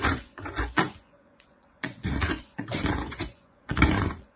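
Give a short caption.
A bar of soap grated on a metal box grater.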